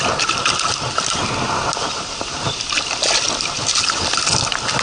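A small hooked barramundi thrashing and splashing at the water's surface, with many scattered sharp splashes and clicks.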